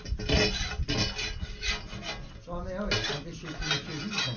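Metal spatula scraping and stirring across a large flat metal pan over a wood fire, a rapid series of rasping strokes.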